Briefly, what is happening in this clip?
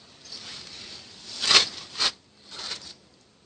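Handling noise from a handheld camera: scattered rustles and small clicks.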